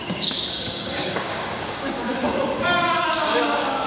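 Indoor badminton rally: a few sharp racket hits on the shuttlecock echo in a large hall, followed by players' voices about two and a half seconds in as the point ends.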